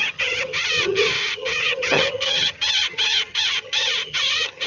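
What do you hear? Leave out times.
A baby hamster squeaking over and over while held in a hand.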